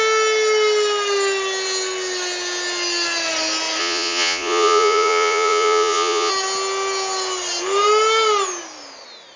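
Dremel rotary tool's motor whining at high speed while its cut-off disc grinds through steel wire. The pitch sags as the disc bites, dips sharply about halfway and recovers, then the motor winds down and stops near the end.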